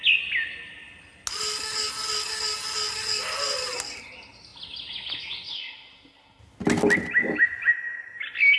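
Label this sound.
toy motor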